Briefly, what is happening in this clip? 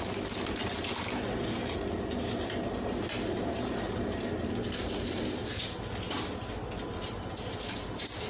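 An onion being peeled by hand: scattered papery rustles and light crackles in irregular clusters.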